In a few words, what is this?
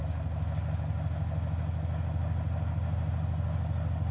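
diesel locomotive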